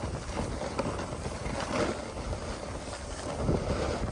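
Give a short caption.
Wind buffeting the microphone while a snowboard slides and scrapes over packed, groomed snow during a run, in an uneven rushing noise that swells and eases.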